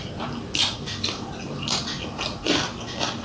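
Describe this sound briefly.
A person chewing rice and curry with wet mouth smacks, while fingers mix rice on a steel plate; a string of irregular short clicks and smacks.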